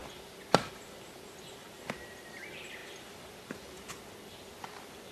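A handful of light knocks and clicks at uneven intervals, the sharpest about half a second in, over a faint steady background.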